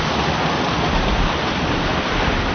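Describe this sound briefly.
Shallow mountain stream running over rocks, a steady even rush of water.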